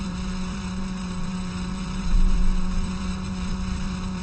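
Steady electrical mains hum and hiss on a headset microphone's line, with a brief low rumble a little over two seconds in.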